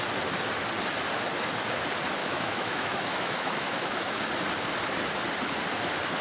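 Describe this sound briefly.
Mountain creek rushing over boulders in small cascades: a loud, steady rush of white water.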